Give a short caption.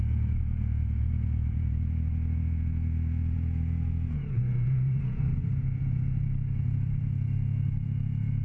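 Motorcycle engine running steadily while riding down the road, heard close from the handlebars.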